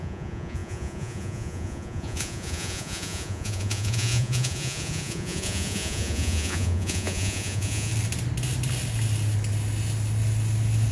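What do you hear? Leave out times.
BMW E92 328i's straight-six exhaust, through catless headers and a Cherry Bomb resonator, running under way over a steady hiss. Its note holds steady, drops.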